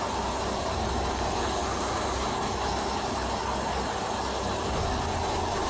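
Steady hiss over a low hum: background road and vehicle noise, heard through a body-worn camera's microphone.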